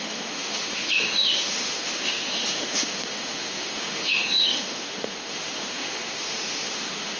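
A small bird chirping: short, downward-sliding calls, several in quick pairs, over a steady background hiss. A single sharp click falls about three seconds in.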